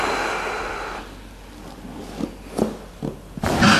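A patient's long breath out through the nose, lasting about a second, on the cue to breathe out during a neck manipulation. A few faint ticks follow, then a brief sharper sound near the end.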